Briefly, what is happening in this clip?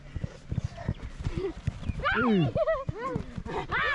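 Children shouting and calling out during a rugby game.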